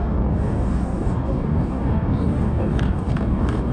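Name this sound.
cat eating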